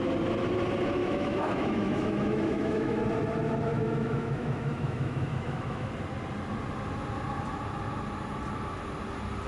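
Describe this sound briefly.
A Class 345 Aventra electric train pulling out of the platform and accelerating away. Its traction motors whine in several tones that rise together in pitch while growing louder.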